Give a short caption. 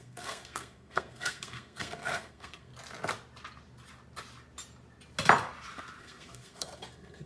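Chef's knife slicing cucumber on a cutting board: irregular knocks of the blade against the board.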